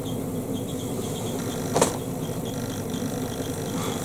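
Makeup brush being wiped clean of concealer: a faint, soft, rhythmic brushing at about four strokes a second, with one sharp click about two seconds in.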